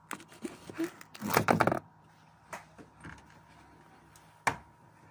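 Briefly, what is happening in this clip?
Handling noise from pulling the felt trunk side lining of a Citroën C-Elysee off its plastic push clips: a few sharp knocks and clicks early.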